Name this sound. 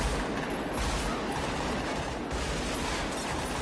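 gunfire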